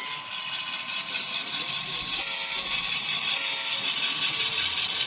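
Sound decoder of an N scale ScaleTrains GE C39-8 model diesel locomotive playing engine running sound through its small onboard speaker. A bell rings once right at the start, and there are two short horn blasts about a second apart in the middle.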